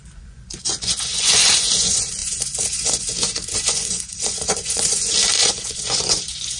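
Crinkling and rustling of a bag being handled and rummaged through, with many small clicks. It starts about half a second in.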